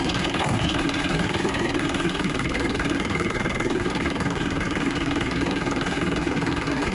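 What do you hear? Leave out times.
Mahindra Bolero Pickup's engine running steadily with its hydraulic tipping body raised.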